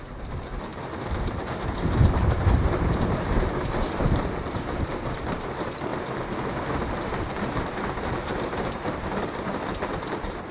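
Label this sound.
rain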